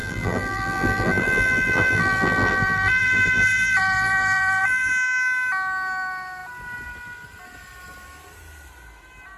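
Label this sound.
police siren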